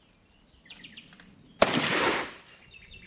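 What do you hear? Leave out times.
Small birds chirping.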